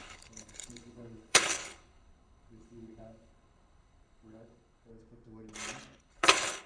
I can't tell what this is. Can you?
Sound effects > Objects / House appliances
Raw recording of a keychain rattles, shakes, drops, and grabs on a table, inside a classroom. Recording was done through Roland R26 recording device, using an AKG P220 large diaphragm condenser microphone.
shake, drop, grab